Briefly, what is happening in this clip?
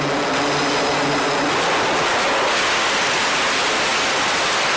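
Loud aircraft engine noise on a carrier flight deck.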